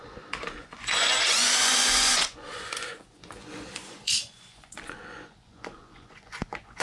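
Cordless drill-driver backing out screws from an RC truck's plastic top lid: one run of about a second and a half, then a second run starting near the end, with small clicks of handling in between.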